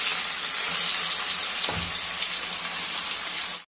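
Sliced onions frying in a pan of hot oil: a loud, steady sizzle that slowly eases off and cuts off abruptly just before the end.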